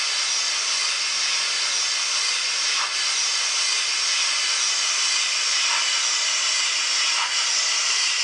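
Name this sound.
model locomotive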